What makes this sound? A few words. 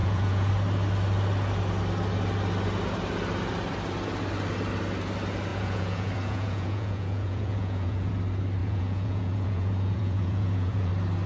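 tractor engine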